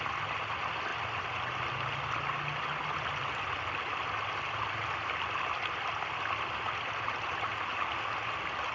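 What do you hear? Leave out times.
Heavy rain falling steadily on a creek and the surrounding foliage, an even hiss with no thunder.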